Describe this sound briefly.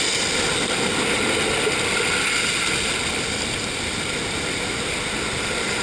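Small waves washing in over a rocky shoreline, with a steady wash of surf between surges. Several waves swell in and drain away.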